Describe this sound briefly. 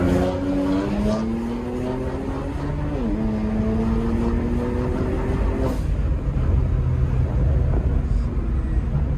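Car engine heard from inside the cabin while driving.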